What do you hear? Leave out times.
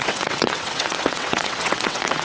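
Rain falling on the dead leaf litter and bare branches of a forest.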